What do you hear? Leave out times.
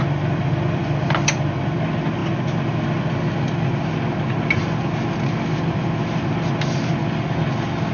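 A kitchen knife clicking and knocking against a plastic food container and a ceramic plate while slicing salt-cured salmon, in scattered sharp clicks over a steady low hum.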